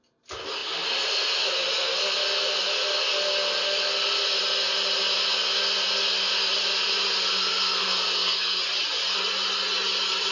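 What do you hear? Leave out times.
NutriBullet personal blender blending a smoothie of fruit, spinach and coconut water. After a couple of faint clicks.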